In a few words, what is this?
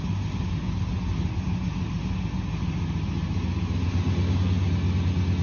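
car engine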